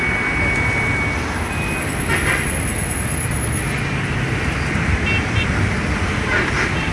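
Steady rumble of road traffic and vehicle engines, with a sharp click at the start and another near the end.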